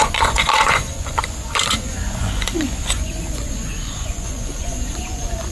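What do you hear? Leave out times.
Miniature toy kitchen pots and utensils clinking and clattering as they are handled, in scattered bursts.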